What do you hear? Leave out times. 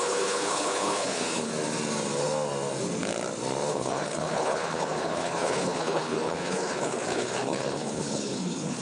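Small youth speedway motorcycle engines revving up and down, the pitch rising and falling over and over with more than one engine heard at once, as the bikes lap the track.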